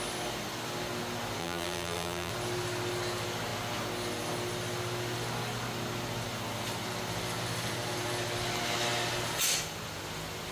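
Steady hum with several fixed pitches from a powered-up custom plastic-netting machine, its motors and drives running. Near the end there is one short, loud burst of hiss.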